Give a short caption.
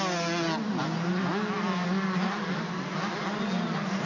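Two-stroke 125/250cc motocross bikes racing, their engines revving up and down with overlapping rising and falling pitches.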